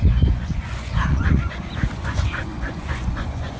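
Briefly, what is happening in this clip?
Siberian husky whining in short, high whimpers, heard over a low, uneven rumble.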